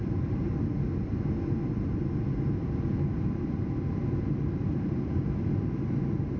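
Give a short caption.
Steady cabin noise inside a Boeing 737-800 airliner: a deep, even rumble of airflow and its CFM56 engines, with a few faint steady hums above it, unchanging throughout.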